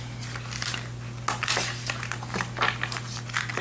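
Oracle cards being gathered off a table and shuffled by hand: irregular soft slaps, clicks and rustles of card stock, over a steady low hum.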